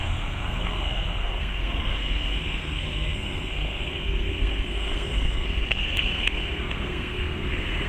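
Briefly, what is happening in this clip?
Cessna 208B Grand Caravan's single Pratt & Whitney PT6A turboprop running at taxi power: a steady high turbine whine over the propeller's drone.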